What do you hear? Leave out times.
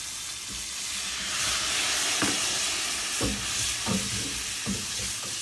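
Fish curry sizzling in a pot as chopped green mango goes in.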